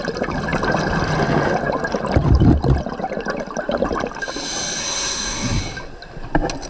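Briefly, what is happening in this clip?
Scuba diver breathing through a regulator underwater.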